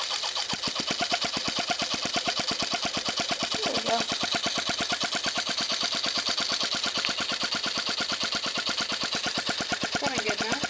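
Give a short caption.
Cox .049 model engine converted to run on compressed air, driven by a small 12-volt piston air compressor: a fast, steady mechanical clatter from the two running together.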